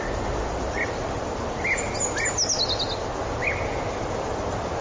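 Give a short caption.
Forest ambience.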